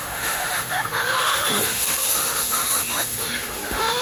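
A flock of hens clucking and calling over one another in an overlapping chatter of short calls, with a sharper, louder sound near the end.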